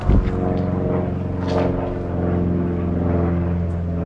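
A motor engine running steadily with a deep, even hum. There is a brief low thump about a third of a second in.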